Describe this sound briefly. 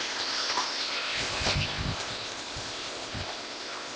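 Electric 2wd stock RC buggies racing on a dirt track, heard faintly as brief rising motor whines over a steady outdoor hiss and wind rumble.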